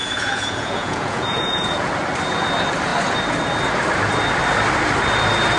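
Bus engine and road noise growing louder as a bus pulls past. A short high beep repeats about once a second throughout, like a reversing alarm.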